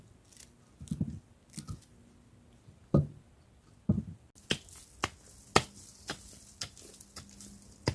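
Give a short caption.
Large stones being set by hand onto a dry-stone wall.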